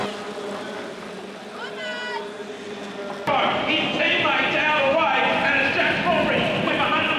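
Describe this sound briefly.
A man's race-commentary voice talking continuously, his words not made out.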